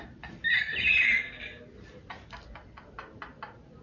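A short breathy, wheezing laugh about half a second in, then a run of quick light clicks on a laptop keyboard.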